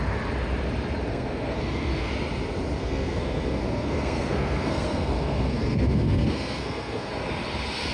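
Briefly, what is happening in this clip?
Airbus A380's four jet engines at taxi power.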